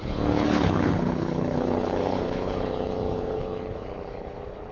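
Engine-like mechanical drone with a swoosh in the first second, then holding steady.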